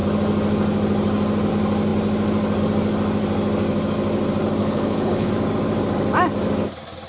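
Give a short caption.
Diesel engine of a 4x4 Ragasa dump truck running steadily.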